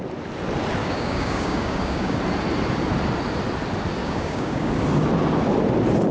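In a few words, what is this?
wind noise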